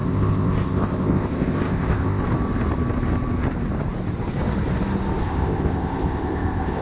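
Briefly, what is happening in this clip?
Go-kart engine heard from the driver's seat of a Sodi kart, its pitch rising and falling slowly as the kart accelerates out of corners and slows into them, over a steady low rumble.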